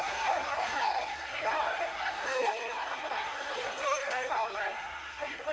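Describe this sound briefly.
Overlapping shouts and chatter of spectators and young players in a large indoor hall: many voices at once, none of them clear words.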